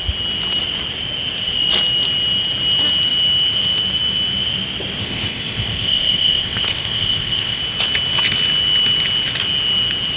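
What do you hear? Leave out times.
A steady high-pitched whine held at one pitch with fainter overtones above it, with scattered faint clicks and rustles.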